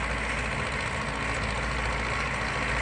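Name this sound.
tractor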